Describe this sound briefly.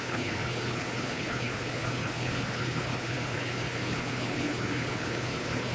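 Steady low hum with an even hiss over it, unchanging throughout: constant room noise.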